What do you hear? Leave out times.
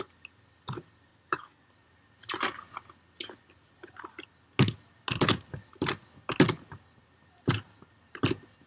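A hand tool knocking and scraping inside a plastic bucket as tile mortar is worked by hand.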